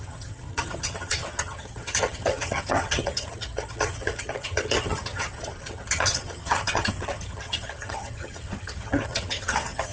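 Eating by hand: soft, irregular wet smacks and clicks of chewing and of fingers working rice on a plate.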